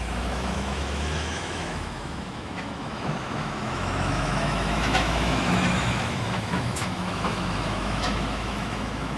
Chatelaine over the bridge, Chemin des Sports, Genève, Suisse - Chatelaine Over the Bridge 2
Dans le quartier de Châtelaine sur le pont où passe les trains pour l'aéroport. On On entend les écoliers, le train, les voitures et le chantier à côté.
In the Châtelaine district on the bridge where the trains to the airport pass. We can hear the schoolchildren, the train, the cars and the construction site nearby.
Rec H2n - processed
19 January 2021, 11:30